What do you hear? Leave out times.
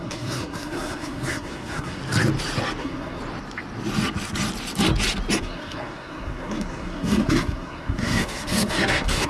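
Irregular knocks, taps and scraping of wooden things being handled.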